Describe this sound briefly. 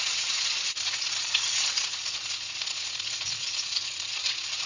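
Spice-coated fish steaks shallow-frying in hot oil in a pan, sizzling steadily.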